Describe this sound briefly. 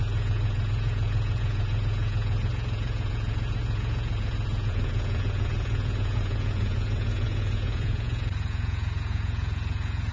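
Mini excavator engine running steadily at idle, its low hum shifting slightly in pitch a few times.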